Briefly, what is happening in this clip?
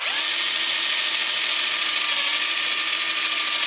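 Electric drill running: several short trigger blips.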